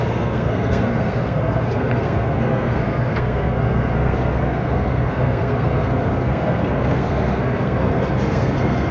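Steady rumble of a moving vehicle, with a low, even hum under road and wind noise.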